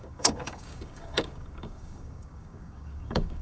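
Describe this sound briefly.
Several sharp knocks and clunks from gear being handled in a canoe, against its hull and gunwale, over a steady low rumble of wind on the microphone.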